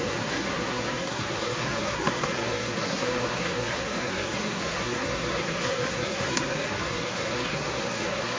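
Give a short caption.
Cordless drill running steadily at one constant speed with a steady whine, spinning the channel-selector encoder shaft of a Stryker CB radio as a wear test.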